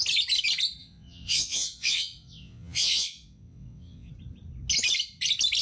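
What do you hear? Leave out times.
Caged lovebirds chattering.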